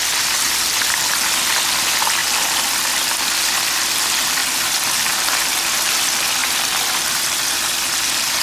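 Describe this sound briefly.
Flour-coated chicken wings deep-frying in hot oil: a steady, even sizzle.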